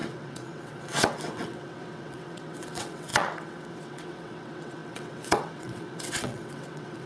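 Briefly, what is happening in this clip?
Chef's knife chopping a white onion into dice on a plastic cutting board.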